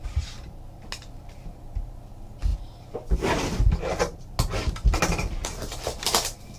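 Trading cards and a boxed card set being handled on a tabletop: light knocks and low thumps, with spells of rustling and crinkling from about three seconds in.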